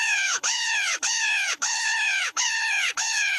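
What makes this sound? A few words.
predator call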